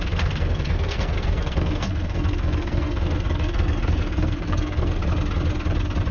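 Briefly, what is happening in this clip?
Diesel engine of a UTB 445 4x4 tractor running steadily, heard from inside the cab.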